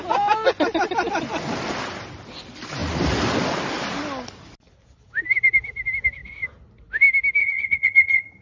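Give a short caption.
Small waves breaking on a shore.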